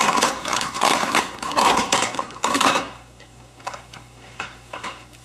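Plastic lip balm tubes rattling and clicking against each other as they are rummaged through in a small container, for about three seconds, followed by a few separate light clicks.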